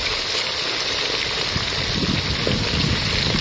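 Quail, onions and potato slices sizzling steadily in hot oil in a steel wok, with light taps and one sharp knock near the end.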